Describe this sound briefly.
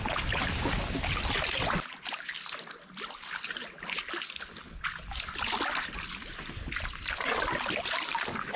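Kayak paddling: paddle blades dipping and splashing in the water in irregular strokes, over a low rumble of wind on the microphone.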